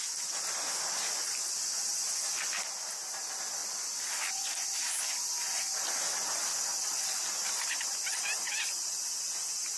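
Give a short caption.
A steady, high-pitched chorus of insects runs throughout. Under it, water from a battery portable shower hisses and patters on a tanuki's fur now and then, with a few sharp clicks along the way.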